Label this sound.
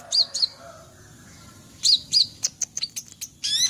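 sunbird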